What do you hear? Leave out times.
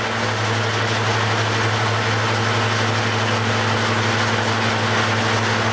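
Class 55 Deltic locomotive's Napier Deltic two-stroke diesel engines idling with a steady low hum.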